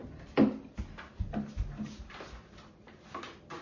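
A sharp knock as a plastic jug is set down on a wooden table, followed by a string of lighter, irregular knocks and footsteps.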